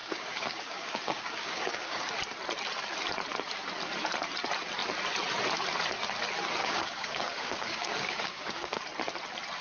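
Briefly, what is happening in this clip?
Steady rain falling, with many sharp individual drop hits throughout.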